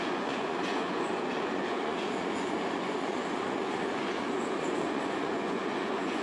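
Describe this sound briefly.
81-722/723/724 "Yubileyny" metro train running through a tunnel, heard from inside the passenger car: a steady, loud rumble of wheels and running gear.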